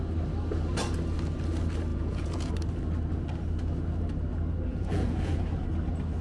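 A plastic-wrapped meal pack is taken out of a vending machine's delivery flap, giving a few clicks and crinkles, over a steady low hum.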